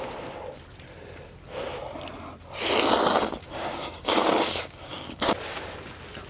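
A person slurping instant black-bean noodles: two long, loud slurps a little past halfway and a short sharp one near the end, with softer breathy sounds before them.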